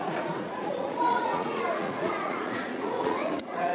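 Background chatter of children playing and people talking, with one sharp click near the end.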